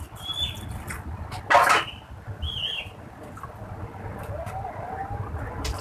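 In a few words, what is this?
pouring water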